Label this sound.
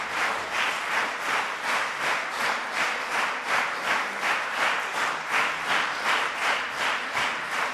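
audience applause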